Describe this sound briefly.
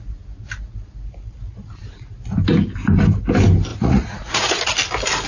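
Irregular rustling, crinkling and light knocks of things being handled, in bursts with short pauses.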